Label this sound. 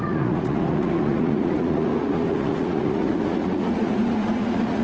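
race car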